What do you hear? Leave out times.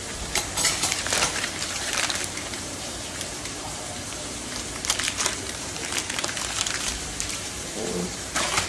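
Plastic wrapper of a package of dry spaghetti noodles crinkling as it is handled, in scattered short crackles at irregular moments.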